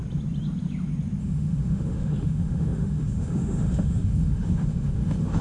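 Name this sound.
rod handling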